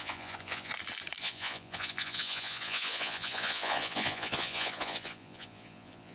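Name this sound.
card pack wrapper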